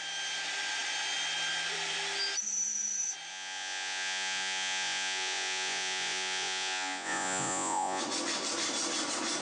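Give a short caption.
CNC spindle with an 1/8-inch end mill cutting slots into a wooden billet on a fourth-axis setup.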